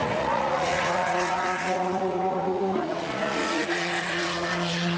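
Endurance race cars passing at speed, engines running at high revs in steady notes; the engine note shifts abruptly about two and a half seconds in.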